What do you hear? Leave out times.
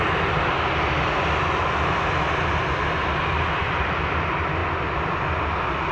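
Qantas Airbus A330-300 jet landing: a steady rush of engine noise on short final and through touchdown.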